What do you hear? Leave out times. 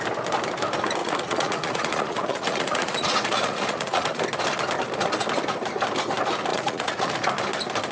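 Small open-carriage jetty train running along the jetty, its motor and carriages making a steady, rapid rattle.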